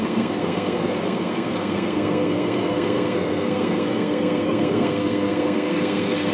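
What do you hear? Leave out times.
Steady running noise inside a moving passenger train carriage, a rolling rumble and hiss.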